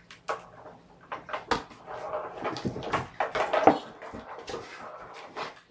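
Kittens playing: a run of irregular knocks, scratches and rustles from small paws scrambling on a carpeted cat tree and batting at a plastic track toy.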